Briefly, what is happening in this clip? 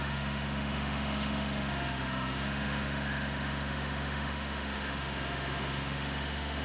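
Kubota BX compact tractor's three-cylinder diesel engine running steadily at a constant speed.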